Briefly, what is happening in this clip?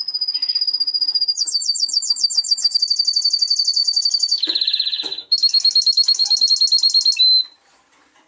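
Male Timbrado Español canary singing in long phrases of rapid trills and held whistled notes.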